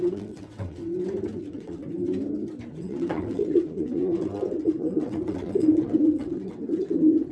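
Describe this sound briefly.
Racing pigeons cooing continuously, many overlapping rolling coos.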